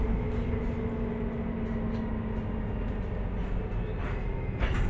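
Cabin noise inside a Solaris Urbino 18 IV articulated city bus under way: a steady drivetrain hum over road noise, with light rattles of the interior fittings and a louder knock about five seconds in.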